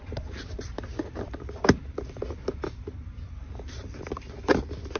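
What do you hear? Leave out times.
Rustling and scraping of a car's handbrake boot being worked by hand around the handbrake lever, with scattered light clicks and taps against the console trim.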